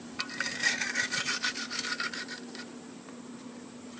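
Mason's pointing trowel scraping across the concrete-block top, clearing off excess concrete to leave it flat. A quick run of rasping strokes for about two seconds, then it tails off.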